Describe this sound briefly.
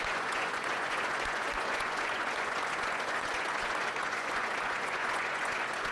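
Wedding guests applauding the newlyweds' kiss.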